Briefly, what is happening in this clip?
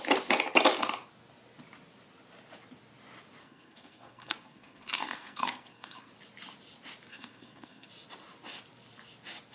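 A Belgian Tervuren working a plastic Nina Ottosson treat puzzle, nosing its pieces and crunching the treats she finds. There are three short bursts of clattering and crunching.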